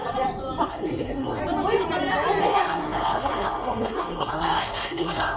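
Group chatter: several people talking over one another at once.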